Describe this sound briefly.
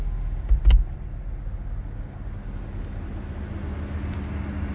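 A 2021 Ford F-150 pickup idling steadily with a low hum.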